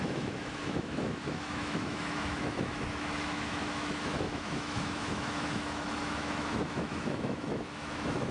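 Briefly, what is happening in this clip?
Case backhoe loader's diesel engine running at a steady speed.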